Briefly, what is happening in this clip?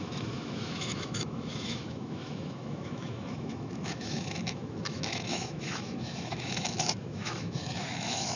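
A fixed-blade knife shaving thin curls off a pale softwood stick to make a feather stick: a run of short, crisp scrapes, one stroke after another.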